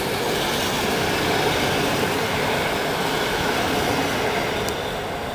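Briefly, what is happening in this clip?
Coaches of a departing passenger train rolling past on the track.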